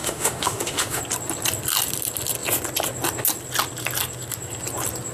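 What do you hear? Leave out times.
Close-miked eating sounds: fingers squishing and mixing rice with curry gravy on a plate, along with wet chewing, making a steady stream of short smacks and clicks over a faint steady hum.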